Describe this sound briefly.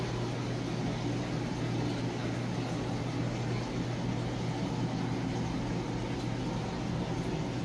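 Steady low mechanical hum under an even hiss.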